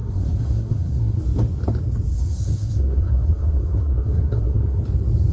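Steady low rumble of a car's engine and tyres heard from inside the cabin while driving slowly, with two light clicks a little under one and a half seconds in.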